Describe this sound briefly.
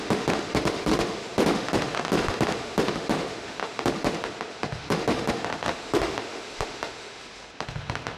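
Fireworks display: a dense, continuous barrage of sharp bangs and crackles.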